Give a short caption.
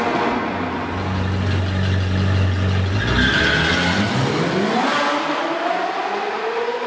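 Car engine running and revving, its pitch sweeping up and down several times.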